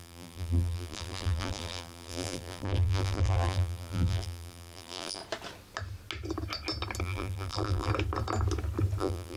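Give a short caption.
Metal hand tools and chainsaw parts being handled on a workbench: irregular clicks, rattles and small ringing clinks of metal on metal, with dull handling knocks.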